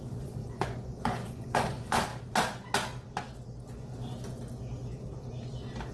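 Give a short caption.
Kitchen utensil knocking and clattering against a pot: scattered sharp knocks.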